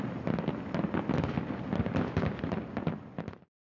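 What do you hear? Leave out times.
Fireworks display.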